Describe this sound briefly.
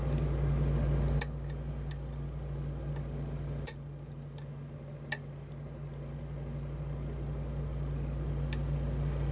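Short hook pick and tension wrench working the pin stack of a challenge lock cylinder: scattered light metallic clicks and ticks as the pick probes for a security T-pin. Under them runs a steady low hum that steps up and down in level several times.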